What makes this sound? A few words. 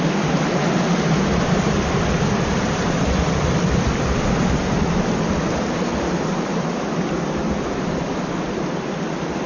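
creek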